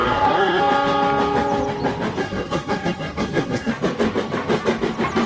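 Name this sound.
steam locomotive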